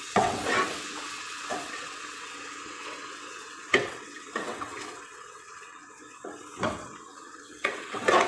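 Spiced tomato masala sizzling with a steady hiss in a steel kadai as boiled kidney beans are tipped in, with a few sharp knocks of a spatula and bowl against the pan.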